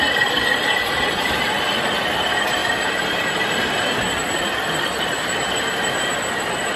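O gauge model train rolling past: a long rake of wagons running along the track with a steady rumble of wheels on rail and a faint high squeal.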